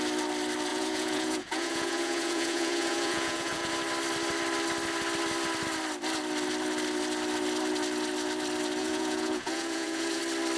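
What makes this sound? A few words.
steam whistle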